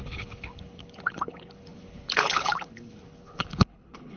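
Water splashing briefly in a short burst about two and a half seconds in, among scattered knocks and clicks from handling in a fishing boat, over a faint steady hum.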